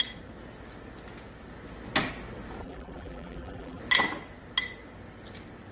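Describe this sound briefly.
Hand tools working the cylinder head bolts of a Honda Civic engine.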